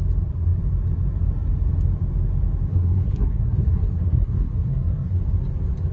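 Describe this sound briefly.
Steady low rumble of a car driving slowly, heard from inside the cabin: engine and tyre noise with no speech.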